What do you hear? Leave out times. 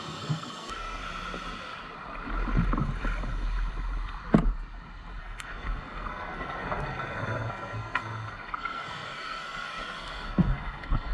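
Underwater sound of a scuba diver.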